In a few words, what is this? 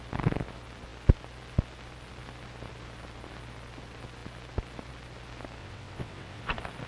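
clicks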